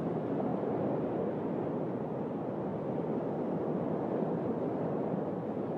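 Sea surf at night: a steady, even wash of waves with no distinct breaks.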